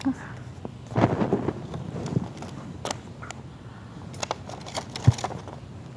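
Scissors snipping through folded paper: a few faint, scattered snips and clicks, with paper rustling as the sheet is handled.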